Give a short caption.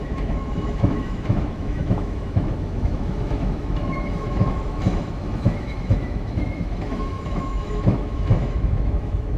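Departing First Capital Connect Class 313 electric multiple unit, its wheels clattering over the station pointwork with short squeals from the flanges coming and going as it curves away.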